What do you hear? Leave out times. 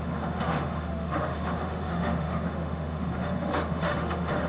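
Tata Hitachi crawler excavator's diesel engine running steadily under load while the bucket digs rocky ground.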